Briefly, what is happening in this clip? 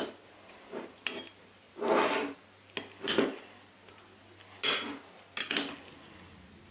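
A metal spoon stirring ice cream in a small glass bowl. It makes intermittent scrapes and a few sharp clinks against the glass, some of which ring briefly.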